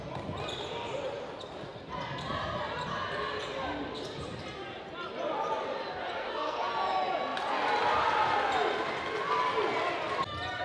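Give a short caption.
A basketball being dribbled on a hardwood gym floor, in repeated bounces, with voices of players and spectators calling out across the gym.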